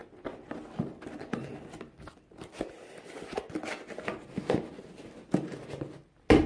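Cardboard box being handled: scattered scrapes, rustles and clicks, with one loud knock near the end.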